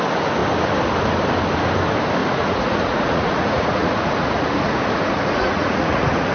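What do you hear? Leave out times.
River water rushing over a low concrete weir and churning into white water below it: a steady, even rushing noise.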